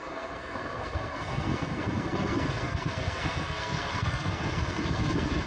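Engine of a BD-5 model aircraft in flight, a steady drone with faint, slowly falling tones. A low, uneven rumble grows louder about one and a half seconds in.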